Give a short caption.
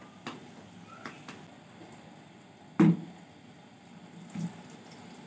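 Metal kitchenware clinking and knocking against an aluminium cooking pot: a few light clinks.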